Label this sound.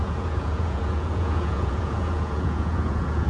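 combine harvester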